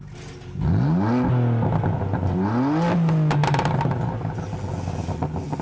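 Car engine revved twice, its pitch climbing each time, then holding a steady running note that slowly fades. A short clatter comes about three and a half seconds in.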